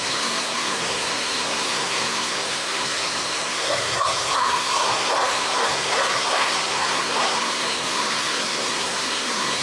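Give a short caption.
Steady rushing noise like running water.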